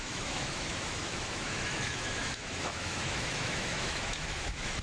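Wind blowing on the microphone: a loud, steady noise with a heavy low rumble.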